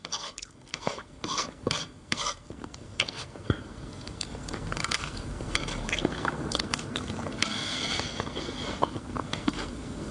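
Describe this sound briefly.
Close-up chewing and mouth sounds of someone eating instant black bean noodles (Chapagetti), with many small clicks of chopsticks against a wooden tray.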